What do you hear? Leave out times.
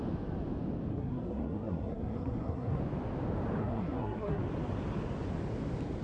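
Ocean surf breaking and washing on the shore, with wind buffeting the microphone.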